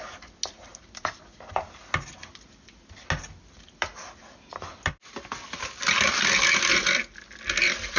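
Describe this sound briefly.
Pieces of beef short rib dropped into marinade in a stainless steel bowl and tossed by hand, with wet squishes and scattered knocks against the metal bowl.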